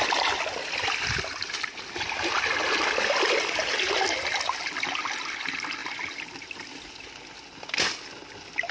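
Muddy water trickling and sloshing as a woven mesh basket sieve is worked in shallow water, with a single sharp click about seven and a half seconds in.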